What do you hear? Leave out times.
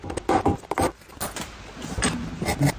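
A bevel-edged chisel paring the angled shoulder of a hardwood door rail by hand: a run of short, irregular scraping cuts into the wood.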